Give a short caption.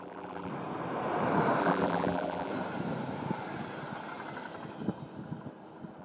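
DB Regio double-deck passenger train hauled by a class 143 electric locomotive passing on a nearby track.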